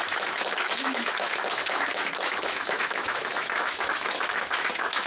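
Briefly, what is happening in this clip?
Audience applauding.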